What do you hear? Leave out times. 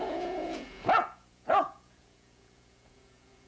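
Puppy barking.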